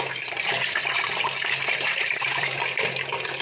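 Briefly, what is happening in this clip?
Water running and splashing steadily, with a faint low hum beneath.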